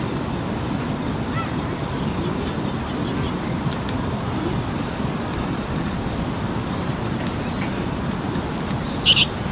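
Wood fire burning in a small folding tent stove, with faint scattered crackles over a steady high-pitched insect chorus. Near the end a short, sharp double chirp is the loudest sound.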